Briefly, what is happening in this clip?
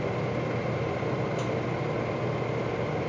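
Steady hum and whir with a faint whine from a pinball machine and the motor turning its space shuttle topper.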